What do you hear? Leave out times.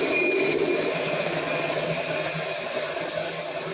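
Electric hand mixer running at high speed, its beaters whipping heavy cream in a glass bowl. A steady motor whir that fades gradually.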